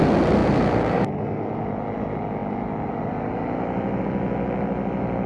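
Paramotor engine running steadily in flight, with wind noise. A louder, rougher noise fills the first second or so and cuts off abruptly.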